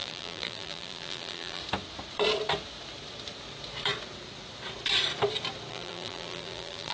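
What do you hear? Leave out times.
A spoon clinking and tapping against a wok and a ceramic plate while fried food is lifted out: about ten sharp clinks at irregular spacing.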